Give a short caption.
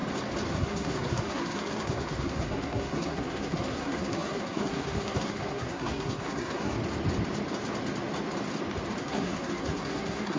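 A steady low mechanical hum with a continuous hiss and irregular soft low bumps.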